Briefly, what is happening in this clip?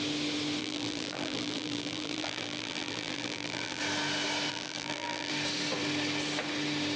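Two-head woodworking boring machine running, with a steady motor hum, while its drill bits bore into the edge of a laminated plywood panel. The sound breaks off suddenly a few times.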